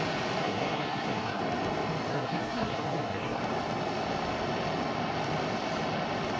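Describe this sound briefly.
Hand-held gas brazing torch burning steadily, a loud constant rush of flame, as it heats a workpiece in a firebrick jig up to brazing temperature.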